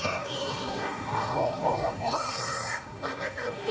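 Young children talking and calling out in high voices, with a shriller cry about two seconds in.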